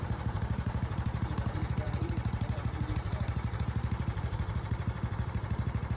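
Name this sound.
lawn mower engine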